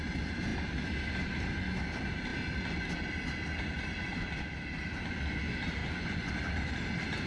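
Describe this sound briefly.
A freight train of open-top gondola wagons rolling past at steady speed: continuous wheel-on-rail noise with the clickety-clack of the wheels over the rail joints.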